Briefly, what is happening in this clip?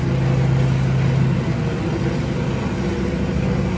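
Gas-engine plate compactor running steadily, its small engine and vibrating plate beating the ground with a rapid, even pulse.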